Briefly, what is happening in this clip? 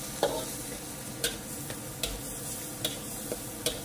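Chopped banana-stem pith frying in a wok with a little water, sizzling steadily.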